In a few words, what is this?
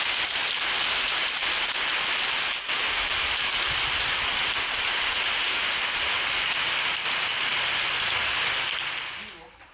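rain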